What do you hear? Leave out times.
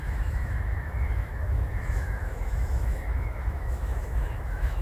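Wind rumbling on the microphone in an open field.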